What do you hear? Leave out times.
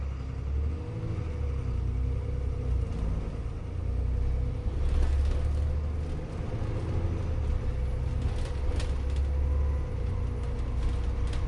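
A Dennis Trident Optare Olympus double-decker bus heard from inside while moving: a low engine drone with a steady drivetrain whine and frequent rattles.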